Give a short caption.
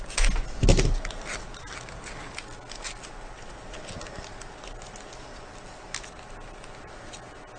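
Foil wrapper of a 2022 Topps Inception trading card pack being torn open and crinkled by gloved hands.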